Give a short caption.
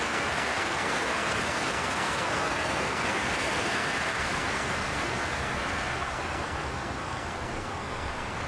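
Steady rushing hiss of background noise that swells and fades slowly.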